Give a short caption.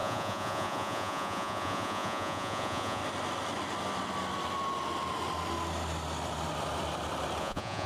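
Tractor-powered wheat thresher running steadily while threshing wheat.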